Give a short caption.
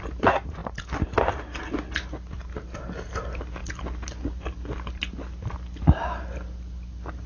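Close-miked chewing of rose-sauce tteokbokki rice cakes: dense wet smacking and clicking mouth sounds.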